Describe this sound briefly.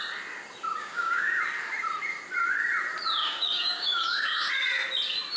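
Indian grey hornbill calling.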